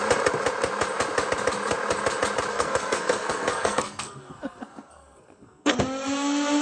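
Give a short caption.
Nerf Rival Nemesis flywheel blaster, run on a homemade 9.6-volt NiMH pack, firing a rapid full-auto burst: a steady motor whine under a fast stream of clicks.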